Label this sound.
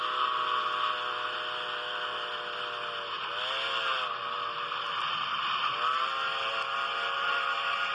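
steam whistle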